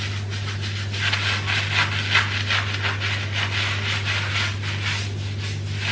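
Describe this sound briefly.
Fingertips scrubbing castile-soap lather into short, wet natural hair and scalp.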